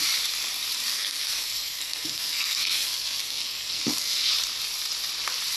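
Raw chicken pieces sizzling in hot oil with fried onions in a nonstick wok, in the first frying until the chicken turns white. A spatula stirs them, scraping and knocking against the pan a few times.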